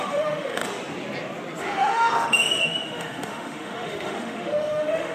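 Wrestlers grappling on a gym mat: irregular thuds and two brief high shoe squeaks, about two and a half seconds in and near the end, over indistinct voices echoing in a large gymnasium.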